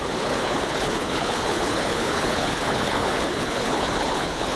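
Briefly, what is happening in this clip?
Heavy rain and floodwater rushing across a street.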